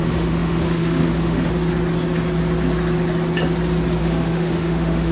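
Pot of curry chicken simmering on the stove, a soft bubbling over a steady low hum.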